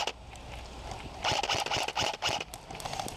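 Airsoft rifle firing rapid single shots, about five a second, in two strings of about five shots each: one at the start, and one beginning about one and a half seconds in.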